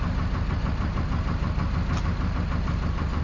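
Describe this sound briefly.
Fishing boat's engine running steadily with a low drone.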